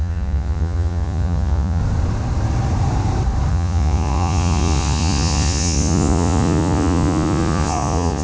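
Toyota Chaser's 1JZ-GTE turbocharged straight-six, heard from inside the cabin, running at low revs and then pulling up through the revs under acceleration, with a rising turbo whistle about halfway through.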